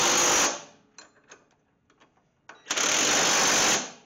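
Cordless impact wrench hammering in two loud bursts of about a second each, at the start and about three seconds in, running down the bolts of the strut rod at the lower control arm.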